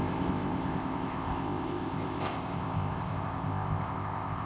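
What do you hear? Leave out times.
Cars accelerating hard through a road tunnel, heard from inside a following car: steady engine and road noise.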